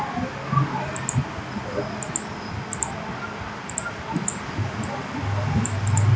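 Computer mouse clicking every second or so, several clicks coming in quick pairs like double-clicks, over a low steady hum that grows louder near the end.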